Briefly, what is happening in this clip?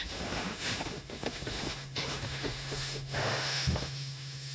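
Footsteps and clothing rustle of someone walking down a short stairway, with scattered light knocks.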